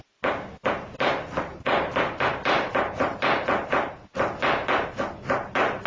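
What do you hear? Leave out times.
Kitchen knife chopping carrots on a cutting board.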